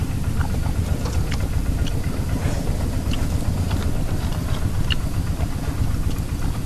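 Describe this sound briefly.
Puppies chewing and licking food, small wet clicks scattered through.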